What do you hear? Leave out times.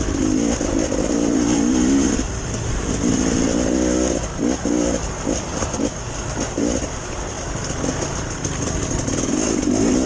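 Enduro dirt bike engine revving up and falling back in short, repeated bursts of throttle while riding over loose rocks.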